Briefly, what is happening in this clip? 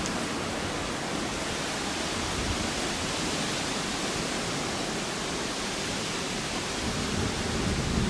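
Steady heavy hurricane rain falling on the deck, yard and flood water, a constant hiss.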